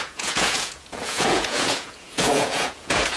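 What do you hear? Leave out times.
Cardboard shipping boxes and books being dropped and set down on a bed one after another.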